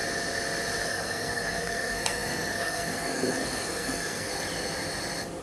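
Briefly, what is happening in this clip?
A steady high-pitched mechanical whine over a constant hiss.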